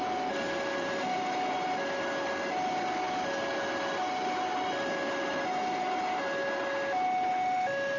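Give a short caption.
Railway level-crossing warning bell sounding a repeating high-low two-tone, over the rumble of a freight train's container wagons passing.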